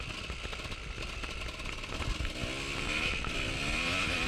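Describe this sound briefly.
Dirt bike engine running under a rider on a track, revving up and down over and over as the pitch climbs and falls.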